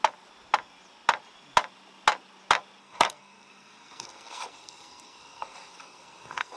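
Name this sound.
bamboo knocking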